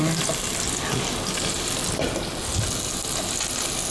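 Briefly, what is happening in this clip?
A salmon fillet frying in melted butter in a small pan: a steady sizzle with a few faint clicks.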